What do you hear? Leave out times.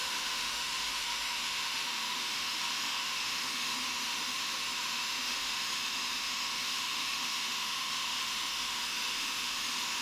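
Vertical band sawmill running and cutting lengthwise through a large log, a steady, even blade whine and saw hiss.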